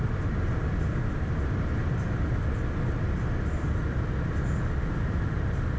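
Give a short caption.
Inside the cabin of a 2019 Range Rover Sport SDV6 (3.0-litre V6 diesel) at motorway speed, about 200 km/h: a steady, deep rumble of tyre and wind noise with engine drone, unchanging throughout.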